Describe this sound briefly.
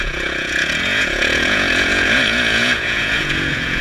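Motocross dirt bike engine revving up and down again and again with the throttle as it is ridden hard around the track, heard from a helmet-mounted camera, with clattering and scraping from the bike over the rough ground.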